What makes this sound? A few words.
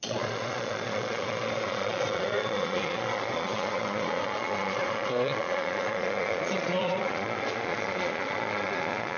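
electric motor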